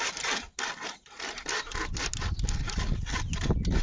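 A hand saw cutting through a log, pulled back and forth by two people in repeated rasping strokes, with a low rumble underneath in the second half.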